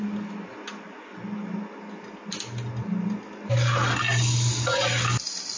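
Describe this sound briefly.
Kitchen tap water running into a sink, with a few small clicks.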